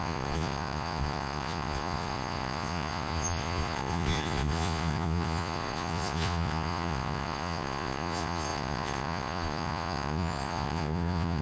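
Mercedes-Benz Econic bin lorry running at a distance while its Terberg OmniDEL lift tips a wheelie bin: a steady engine hum with a faint steady high whine, and low rumbling swells about three and a half seconds in and again near the end.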